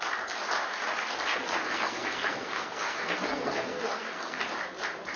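A small audience applauding: dense clapping that starts abruptly, thinning to more separate claps near the end.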